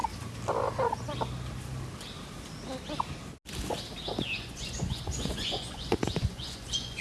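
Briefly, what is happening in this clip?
Backyard hens and a rooster clucking softly with scattered short calls.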